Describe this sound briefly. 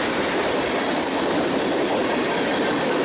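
Freight train cars (autoracks and boxcars) rolling past close by: steady, loud noise of steel wheels running on the rails.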